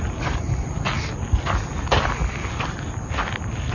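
Footsteps on a gravel path, about two steps a second, soft against a faint outdoor background.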